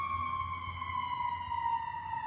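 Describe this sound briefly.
Fire engine siren wailing.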